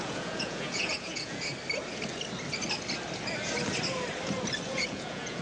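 Arena crowd noise from a live basketball game, with the ball bouncing on the court and many short high sounds scattered through it.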